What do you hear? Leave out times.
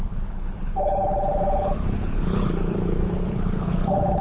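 Phone call ringback tone.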